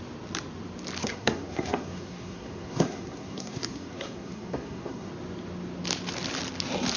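Plastic being handled on a table: a plastic water bottle and snack packaging crinkle, with scattered sharp clicks and taps through the first half and a longer stretch of rustling near the end.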